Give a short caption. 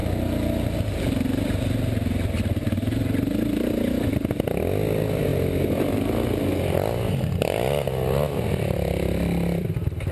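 Yamaha Warrior 350 ATV's single-cylinder four-stroke engine revving up and down over and over under hard riding. Now and then the quad knocks and clatters over the rough trail.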